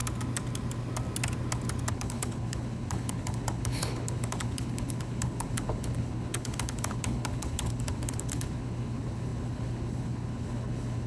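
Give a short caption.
Typing on a laptop keyboard.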